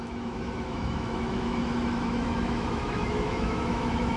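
E402B electric locomotive drawing slowly towards the listener: a steady electric hum with held whining tones over a low rumble, growing louder as it nears.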